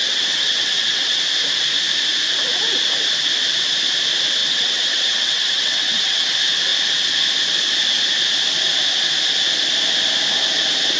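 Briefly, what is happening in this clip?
Steady, high-pitched insect chorus that drones without a break.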